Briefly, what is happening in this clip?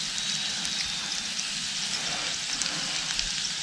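Sliced potatoes and onions frying in oil in a cast iron pan, a steady sizzle.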